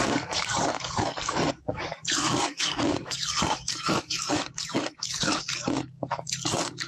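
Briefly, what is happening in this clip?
Metal spoon stirring, scraping and scooping through a bowl of slushy ice, with dense, irregular crunching of the ice crystals.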